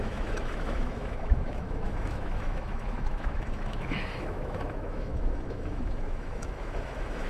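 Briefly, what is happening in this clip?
Sea water sloshing and lapping around a small boat's hull and the legs of a rusty offshore platform, swelling and easing with the swell.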